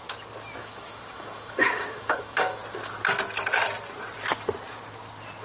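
Sharp metallic clinks and knocks of tools and exhaust parts being handled during work on an ATV exhaust: one shortly after the start, then a cluster in the middle, the loudest about three seconds in.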